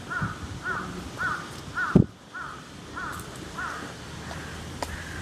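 A crow cawing in a quick series, about two caws a second, fading out near the end. One loud thump cuts in about two seconds in.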